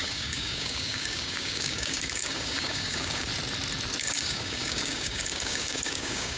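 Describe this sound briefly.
Mountain bike riding down dirt singletrack: tyres rumbling over the trail, with the chain and bike parts rattling and clicking continuously and sharper knocks over bumps and rocks.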